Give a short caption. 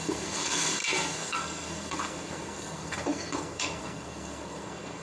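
Metal ladle stirring chicken pieces frying in oil and masala in an aluminium pot.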